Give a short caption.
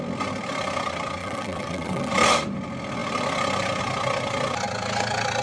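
Toyota Kijang engine revved repeatedly through a stock exhaust fitted only with a bolt-on stainless dual-tip HKS-style exhaust tip: eight or nine blips of the throttle, each rising and falling back.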